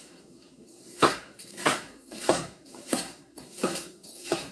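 Kitchen knife slicing a green bell pepper on a cutting board: a sharp knock on the board with each stroke, about six of them, evenly spaced at roughly one every two-thirds of a second, starting about a second in.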